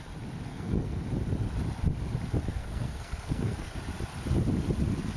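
Wind buffeting the microphone in uneven low gusts, over the steady rush of a shallow stream running across bare rock.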